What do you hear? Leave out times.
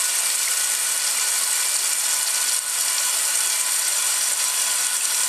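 A 1968 Kenmore top-loading washing machine agitating a load of laundry in water: a steady mechanical running sound with water swishing in the tub.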